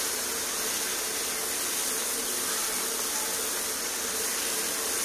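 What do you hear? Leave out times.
Steady sizzling hiss of chopped tomatoes, capsicum and peas sautéing in oil in a non-stick frying pan, with a faint steady hum underneath.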